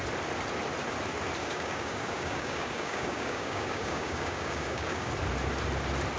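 Steady rain falling, an even hiss with no breaks. A low rumble comes in about five and a half seconds in.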